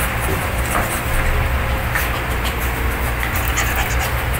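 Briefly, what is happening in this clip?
Belgian shepherd puppies scuffling in play, their claws clicking and scratching irregularly on a tiled floor.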